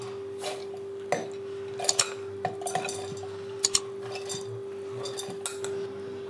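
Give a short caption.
A metal spoon scraping and clinking against a glass bowl and a steel grinder jar as soaked urad dal is spooned across: scattered, irregular clinks.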